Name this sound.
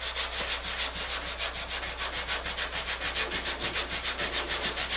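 hand sanding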